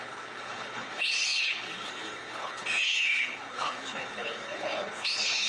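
Newborn baby crying in three loud, high, wavering wails, each about half a second to a second long, the last one starting near the end.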